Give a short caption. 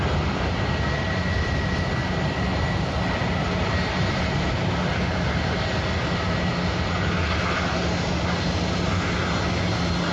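Jet airliner engines running steadily: a constant rumble with a low hum and a thin high whine held throughout.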